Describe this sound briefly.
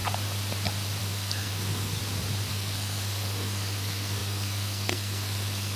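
Steady hiss from the recording's noise floor with a low electrical hum, broken by a few faint clicks, in the pause between recited verses.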